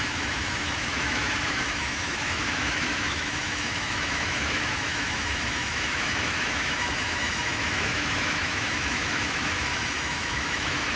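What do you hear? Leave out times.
Large vertical band saw running and ripping a wooden slab: a loud, steady, high-pitched whine and hiss of blade through timber.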